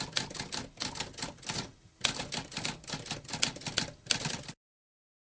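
Typewriter keys clacking in a rapid run of strokes, with a brief pause about halfway through, stopping abruptly about four and a half seconds in.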